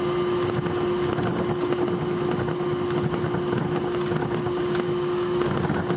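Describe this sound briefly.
Airbus A321 cabin while taxiing: a steady engine drone and rush of cabin air with a constant hum, heard from a window seat over the wing.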